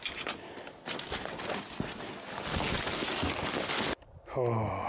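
Brush and branches rustling and crackling against clothing and gear as someone pushes through thick brush on foot, for about four seconds. It cuts off suddenly, and a man lets out a short drawn-out 'ohh' falling in pitch.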